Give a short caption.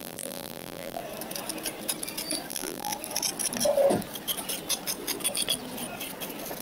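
Metal knife blade scraping the surface of a dried clay (multani mitti) ring.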